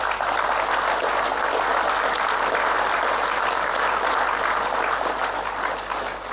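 Audience applauding, a dense patter of many hands clapping that starts at once and dies away near the end.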